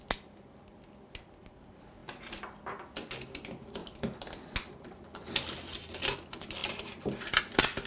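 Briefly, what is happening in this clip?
3D-printed plastic parts being snapped and pried off their raft and supports by hand: irregular clicks, snaps and crackles, with small plastic pieces clicking down on a wooden desk.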